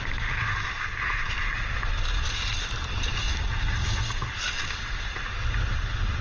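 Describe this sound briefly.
Footsteps crunching over a beach of loose pebbles.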